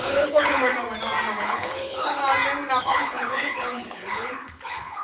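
A crowd of children chattering and calling out together, many voices overlapping at once.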